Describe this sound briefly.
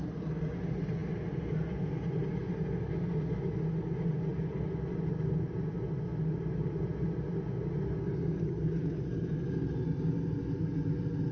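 Homemade waste-oil stove burning hard, with its burner and air blower giving a steady low drone.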